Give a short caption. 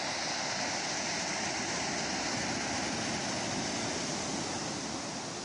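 Ocean surf breaking and washing up the shore with the tide coming in.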